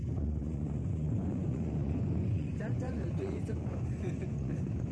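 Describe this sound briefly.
Motorcycle running at road speed, its engine and the rushing air over the microphone making a steady, loud noise.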